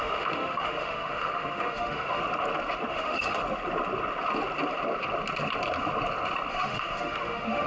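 Underwater pool sound picked up by a submerged camera: a steady muffled rush of churning water with many small sharp clicks and knocks, more of them in the second half, as players in fins struggle around the goal basket.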